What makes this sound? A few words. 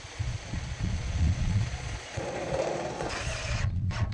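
cordless drill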